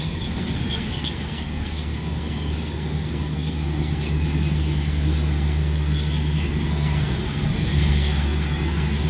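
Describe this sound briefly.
Many birds chirping in quick short notes over a steady low mechanical hum that slowly grows louder.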